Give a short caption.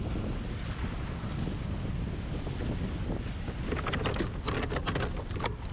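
Wind buffeting the microphone.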